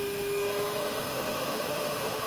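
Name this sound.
extraction vacuum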